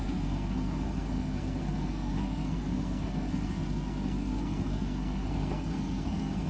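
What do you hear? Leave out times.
JCB backhoe loader's diesel engine running steadily as the backhoe digs soil and swings round to tip it into a tractor trolley. A few short sharp knocks sound over it.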